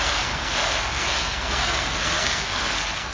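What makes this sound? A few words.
sail fabric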